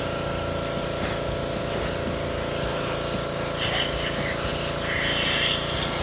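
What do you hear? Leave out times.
Pressure washer running steadily, its high-pressure spray hissing in short spells as it blasts dirt off a boat's fiberglass swim platform.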